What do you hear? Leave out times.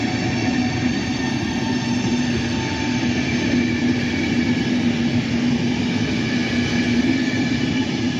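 Siemens class 183 (Taurus) electric locomotive hauling an alex train away, its traction converters giving several steady whining tones over the rumble of the coaches rolling on the rails.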